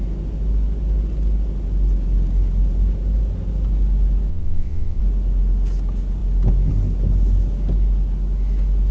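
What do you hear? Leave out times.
Steady low engine rumble heard from inside a car's cabin as the car rides a river ferry across to the landing. There are a couple of faint clicks late on.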